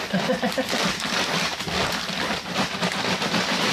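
Packing paper and cardboard rustling and crinkling in irregular bursts as a paper-wrapped roll of veneer is pulled up out of a cardboard shipping box.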